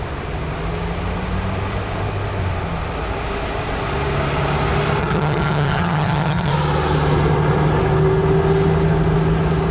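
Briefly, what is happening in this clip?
Steady rushing of a swollen river in flood, mixed with road traffic.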